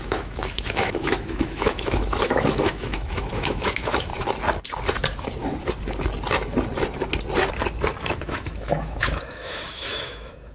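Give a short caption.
Close-miked chewing of spicy dumplings: wet, crunchy mouth sounds with many small clicks.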